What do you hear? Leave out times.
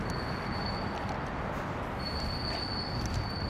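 Steady outdoor city background noise, an even low rush, with faint footstep-like clicks.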